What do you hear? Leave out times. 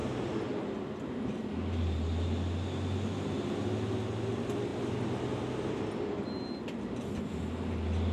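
Hino 500 truck's diesel engine running under way, heard from inside the cab, its note drifting up and down with engine speed, with stretches of heavier low rumble.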